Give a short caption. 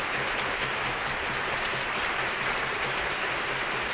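Audience applause in a concert hall.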